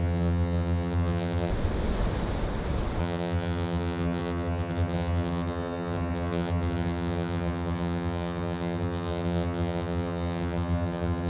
北海坑道, Nangan Township - in the Readiness tunnel
walking in the Readiness tunnel, Sound of the waves, For tourists and build a small pier